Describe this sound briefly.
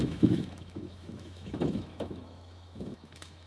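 Canoe being set down on the ground.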